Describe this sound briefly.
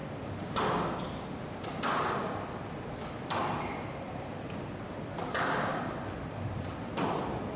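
A squash rally: the ball is struck by rackets and hits the court walls.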